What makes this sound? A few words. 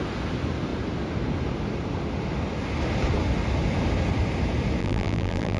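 ocean surf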